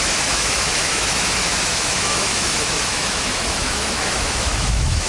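Steady, even hiss of outdoor background noise, with a brief low rumble about four and a half seconds in.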